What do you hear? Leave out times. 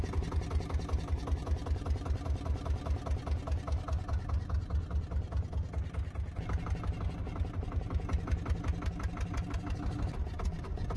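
A small fishing boat's engine running steadily, with a rapid, even thumping beat.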